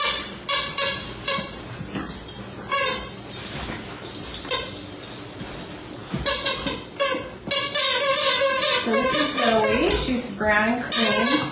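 Puppies play-fighting and tugging a toy, giving short high-pitched yips in quick clusters, then a quieter spell, then a longer run of calls that bend up and down in pitch in the second half.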